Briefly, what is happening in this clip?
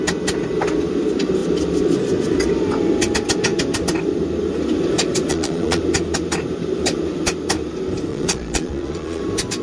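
Hand hammer striking red-hot steel bar stock on an anvil, drawing out the reins of a pair of blacksmith's tongs. A few scattered blows come first.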